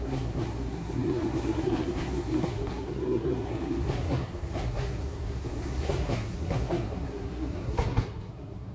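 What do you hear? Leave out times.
A Meitetsu 100 series electric train, converted to VVVF inverter control, pulling out of a station.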